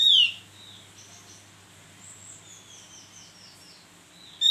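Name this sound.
white-eye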